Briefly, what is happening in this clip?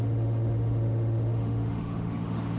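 Cessna 182's piston engine and propeller droning steadily, heard from inside the cabin.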